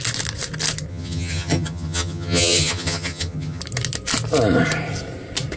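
Scissors snipping open a foil Pokémon booster pack, with a run of sharp clicks and crinkling of the foil wrapper, and a longer rustle near the middle as the pack is torn or opened.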